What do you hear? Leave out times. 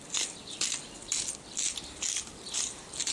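Twist-top black pepper grinder being turned.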